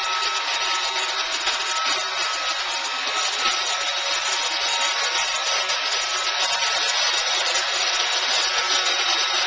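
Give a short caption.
Roomba robot vacuum running: a steady whir of its vacuum motor and brushes with a thin motor whine.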